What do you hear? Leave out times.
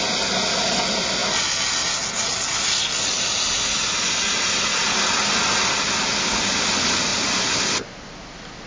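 Minuteman 705 series compressed-air venturi vacuum running with a loud, steady hiss while it sucks water up a pickup tube out of a 50-gallon drum.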